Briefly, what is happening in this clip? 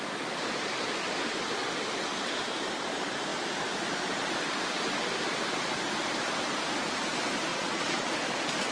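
Rushing river rapids.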